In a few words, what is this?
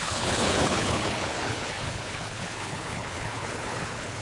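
ocean waves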